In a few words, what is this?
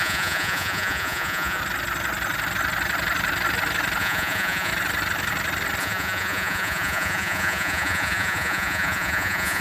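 locomotive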